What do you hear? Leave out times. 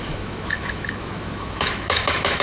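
Sharp plastic clicks and taps from hands handling a toy remote-control excavator.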